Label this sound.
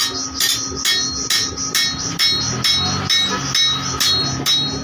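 hammer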